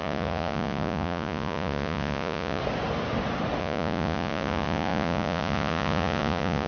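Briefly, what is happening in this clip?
Creek water rushing over a small rocky cascade.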